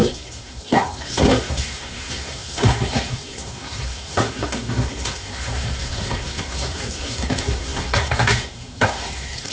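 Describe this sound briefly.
Dishes and cutlery being washed by hand in a kitchen sink: irregular clinks and knocks of crockery and metal throughout.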